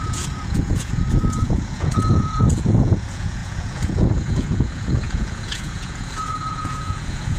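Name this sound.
reversing alarm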